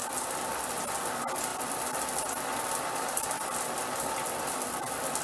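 Mira Advance ATL electric shower running, water spraying steadily from the shower head, during its commissioning run at temperature setting eight.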